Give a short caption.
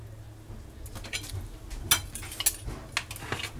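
Several sharp clinks and knocks of a dinner plate and cutlery being handled and set down, over a low steady hum.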